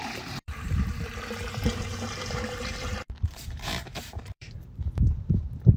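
Water from a garden hose running into a car's exhaust tip, broken by several abrupt cut-offs, with a few dull bumps in the last couple of seconds.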